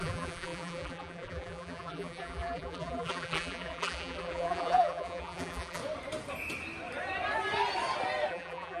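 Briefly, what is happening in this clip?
Ice hockey game in an arena: sharp clacks of sticks and puck on the ice and boards.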